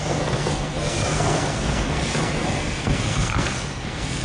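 Steady hum of a motor-assembly factory floor, with a couple of short clanks of parts or tools a little past two and a half seconds in.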